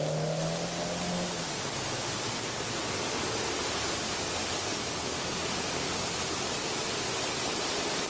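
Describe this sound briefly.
Stormwater runoff rushing and splashing down a concrete stairway and its drainage channel, a steady loud noise of fast-flowing water.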